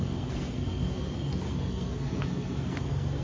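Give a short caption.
Steady low rumble of road traffic.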